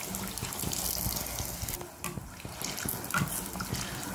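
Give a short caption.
A piece of sesame-coated bread dough deep-frying in hot oil in a steel pot.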